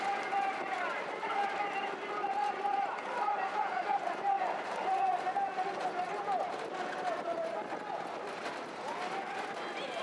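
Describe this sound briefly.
People's voices calling out during a harness race.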